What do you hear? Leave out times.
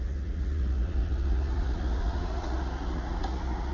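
A pickup truck driving past.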